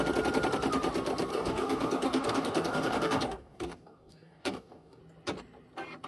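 Brother PE800 embroidery machine stitching with rapid, even needle strokes and a motor whine, then stopping suddenly about halfway through as the design finishes. A few sharp clicks follow, and a short tone sounds near the end.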